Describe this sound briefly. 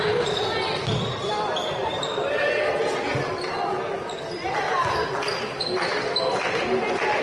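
A handball bouncing and knocking on a sports hall floor during play, mixed with players' shouted calls, all echoing in a large hall.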